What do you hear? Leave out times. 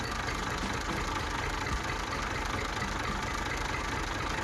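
Engine running steadily, the tractor engine sound of a toy tractor as it pulls on a string to right an overturned cardboard truck.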